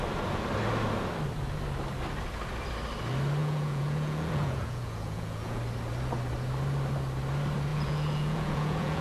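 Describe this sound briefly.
Motor vehicle driving, heard from on board: the engine runs with its pitch rising and falling several times as the load and revs change, over a steady rumble of road and tyre noise.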